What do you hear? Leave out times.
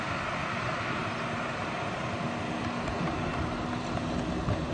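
A heritage electric tram running along a street track amid passing road traffic, heard as a steady rumble.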